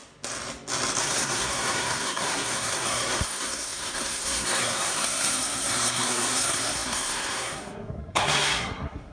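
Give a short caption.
Electric arc welding on the inside of a steel tank: a loud, continuous crackling sizzle from the arc.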